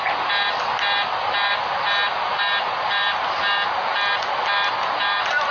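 Cockpit warning tone sounding over and over, about two pulses a second, over a steady hiss of cockpit noise.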